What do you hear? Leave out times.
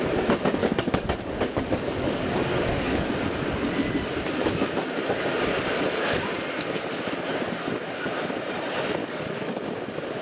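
Steam-hauled heritage passenger train running along the line, loud and steady.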